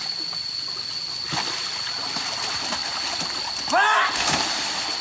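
Stream water running steadily over rocks around a working elephant handling logs, with a faint knock about one and a half seconds in. About three and a half seconds in, a short, loud shouted call that rises and falls in pitch, like a mahout's command to the elephant.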